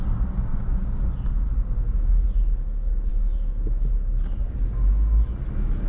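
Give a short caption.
A car driving along a road: a steady low rumble of tyre and engine noise, with a few faint clicks.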